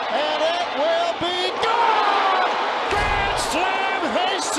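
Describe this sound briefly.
Baseball television broadcast of a home run: a play-by-play announcer's voice over a stadium crowd.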